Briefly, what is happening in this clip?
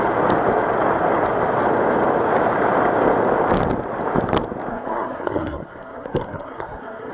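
Bicycle ride on cracked asphalt heard from a bike-mounted camera: a steady rush of wind on the microphone and tyre noise, with scattered sharp clicks and knocks from the bike. It eases off briefly a few times.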